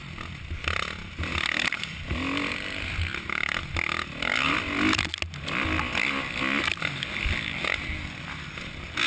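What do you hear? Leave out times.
Kawasaki KX450F motocross bike's 449cc single-cylinder four-stroke engine, heard from a camera mounted on the bike as it is ridden hard on a dirt track. The engine revs rise and fall as the throttle opens and closes through the turns.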